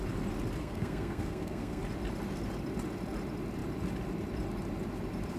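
Steady low rumble inside the cabin of a Boeing 737-300 rolling along the runway just after landing: its CFM56 engines running and its wheels rolling on the pavement.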